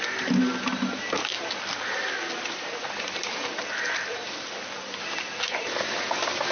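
Wire whisk clicking and scraping against a steel bowl as gram-flour batter is beaten, with water being poured in, in irregular quick ticks and a few louder knocks. A steady high hiss runs behind it and stops about five and a half seconds in.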